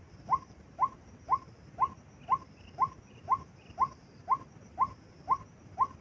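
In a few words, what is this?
waterhen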